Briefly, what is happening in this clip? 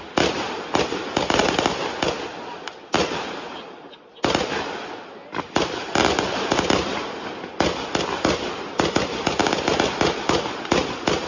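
Fireworks going off in a rapid, continuous barrage of bangs and crackles.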